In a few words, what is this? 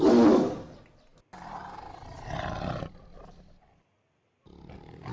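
tiger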